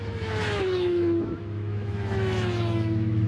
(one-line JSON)
{"title": "Silverstone Circuit, Towcester, United Kingdom - world endurance championship 2002 ... race ...", "date": "2002-05-19 14:00:00", "description": "fim world endurance championship ... the silverstone 200 ... one point stereo mic to minidisk ... some commentary ... bit of a shambles ... poorly attended ... organisation was not good ... the stands opposite the racing garages were shut ... so the excitement of the le mans start ... the run across the track to start the bikes ... the pit action as the bikes came in ... all lost ... a first ... and the last ...", "latitude": "52.07", "longitude": "-1.02", "altitude": "152", "timezone": "Europe/London"}